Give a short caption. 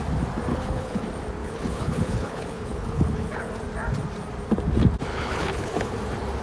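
Honeybees buzzing in a steady hum over an opened hive, with scattered knocks and clicks from handling. The beekeeper calls the colony booming for a winter hive.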